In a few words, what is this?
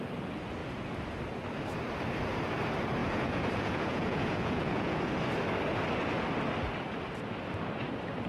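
ocean surf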